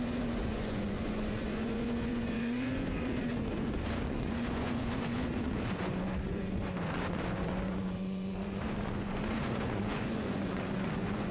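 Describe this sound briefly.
Snowmobile's two-stroke twin engine (stock 2012 Polaris 800 Pro RMK) running hard under throttle, its pitch shifting up and down.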